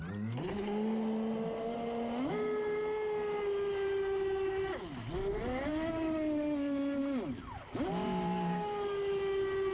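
Proboat Impulse 31 RC boat's electric brushless motor and metal propeller whining at speed. The whine climbs as the boat takes off, dips sharply twice and climbs again, with water spraying off the hull.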